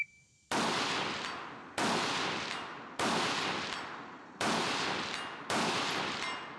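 A shot timer's start beep, then five rifle shots from an AR-style rifle, fired at a steady pace about a second and a quarter apart. Each shot trails off in a long echo.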